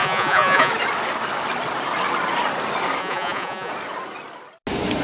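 Steady, echoing ambient noise of a large hall with people moving about. It fades out shortly before four and a half seconds in and cuts abruptly to a fuller hall noise.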